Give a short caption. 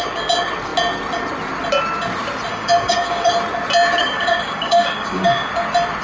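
Cowbells on livestock clanking irregularly.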